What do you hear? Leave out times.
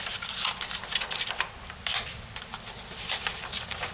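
Green cardstock, pleated into narrow segments, being creased tightly by hand: irregular crinkling with sharp crisp clicks of the paper as each fold is pressed down.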